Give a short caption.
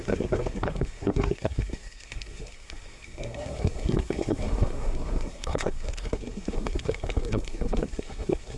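Muffled underwater sound from a camera housing on a speargun: low water rumble with scattered knocks and clicks.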